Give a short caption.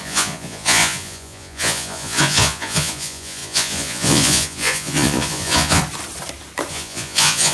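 A cardboard box with bubble wrap and plastic packaging being handled and rummaged through: crinkling and rustling with scattered sharp taps and knocks.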